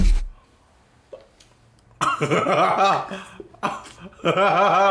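The tail of a heavy thud fades out at the start. After a short silence, a man laughs in two bursts, about two seconds in and again near the end.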